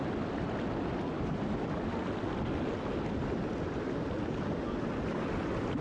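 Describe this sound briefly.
Fast river rapids rushing steadily over rocks.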